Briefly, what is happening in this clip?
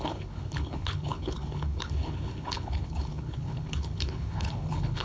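Two people chewing and biting into large fried samosas, close to the microphone: irregular crisp crunches and clicks of the pastry as they chew.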